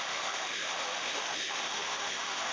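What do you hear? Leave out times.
A steady, even hiss with no clear engine beat.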